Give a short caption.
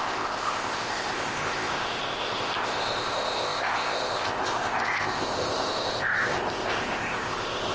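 Birds cawing in short calls several times over a steady outdoor background hiss.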